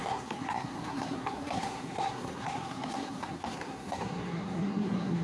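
A horse's hooves clip-clopping at a walk, about two strikes a second, stopping a little past three and a half seconds in; a steady low hum then sets in.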